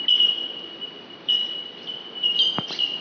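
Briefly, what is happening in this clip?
Insects chirping.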